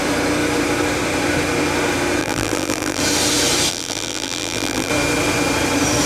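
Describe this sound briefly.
Hydraulic pump motor running steadily while a telescopic cylinder raises a dump bed.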